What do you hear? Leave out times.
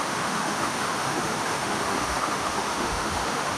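Shallow river water running and babbling steadily.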